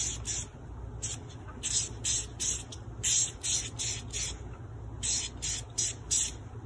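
A nail buffer block rubbed back and forth over bare natural fingernails, in quick scratchy strokes about three a second with short pauses between runs.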